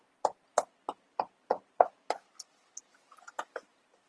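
Wooden spoon knocking against a pot while stirring a cooking play-dough mixture: light, even knocks about three a second, growing fainter and sparser after about two and a half seconds.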